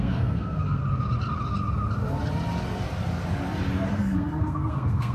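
Polaris Slingshot's four-cylinder engine revving up and down as the three-wheeler drifts, with its rear tyre squealing in a steady high tone. The squeal is strongest from about a half to two seconds in and again near the end.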